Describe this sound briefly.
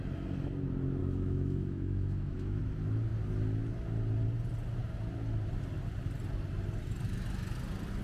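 Motorcycle engine running under the rider, its pitch rising and falling as it speeds up and slows in city traffic, with the noise of surrounding cars and motorbikes.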